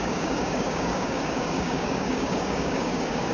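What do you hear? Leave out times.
Mountain stream rushing over rocks, a steady water rush.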